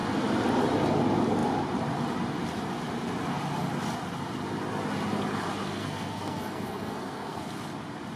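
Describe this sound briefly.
Road traffic going past: motor vehicle noise that swells and fades several times, with brief low engine tones as vehicles pass.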